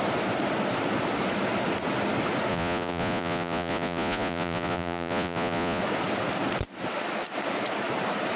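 Small campfire of dry twigs catching, with a few sharp crackles over a steady rushing noise. About six and a half seconds in there is one louder sharp click, and the sound briefly drops out.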